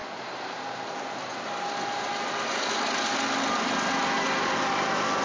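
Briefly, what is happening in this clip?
Freight cars rolling past on the rails.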